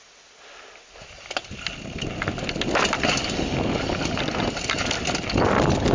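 Mountain bike riding fast down a dirt forest trail: the tyres rumble over the ground and the bike rattles, with many sharp knocks. It starts about half a second in and swells into a much louder burst of clattering near the end.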